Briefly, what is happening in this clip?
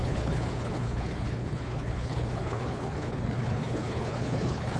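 Sea washing against a rocky shore, with wind on the microphone and a steady low rumble underneath.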